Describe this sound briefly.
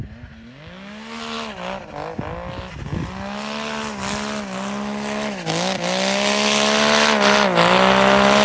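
Snowmobile engine revving hard.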